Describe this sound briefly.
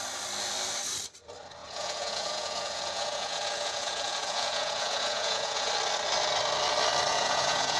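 A handheld power tool with an abrasive disc runs steadily against steel with a harsh, high-pitched grinding hiss.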